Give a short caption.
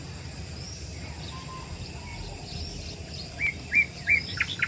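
Songbirds calling.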